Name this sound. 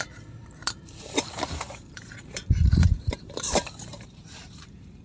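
handled objects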